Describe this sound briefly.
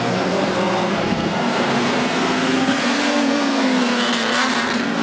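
Several racing cars' engines at high revs at once, Nissan S13 and R32 Skyline among them, their pitches climbing and dropping with throttle and gear changes as they lap the circuit. It runs without a break.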